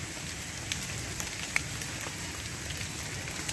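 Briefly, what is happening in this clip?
Steady rain falling on leaves, with many individual drops ticking at irregular intervals over a constant hiss.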